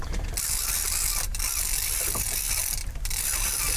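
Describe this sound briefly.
Multiplier reel on a heavy boat rod being cranked against a heavy fish, a big ling.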